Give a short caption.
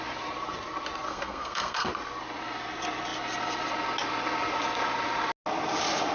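Kitchenware being handled: a ceramic mug and plastic measuring cups knock and clink against shelves and counter several times, over a steady appliance hum and a rushing noise that slowly grows louder.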